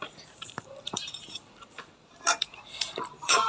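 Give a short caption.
Close-up eating sounds: scattered soft mouth clicks and smacks.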